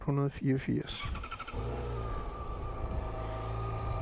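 Yamaha XJ6's 600 cc inline-four, derived from the R6 engine, cranking briefly and catching about one and a half seconds in, then running at an even, steady idle that sounds like a sewing machine.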